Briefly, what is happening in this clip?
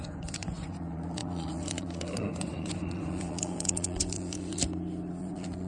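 Crinkling and clicking of a clear plastic sleeve and foam pouch as a hard plastic PSA graded-card slab is handled and turned over.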